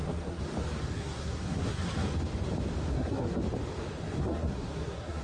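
Loaded steel coal hopper cars rolling past: a steady low rumble of wheels on rail, with irregular knocks and clatter that are loudest about three and a half to four and a half seconds in.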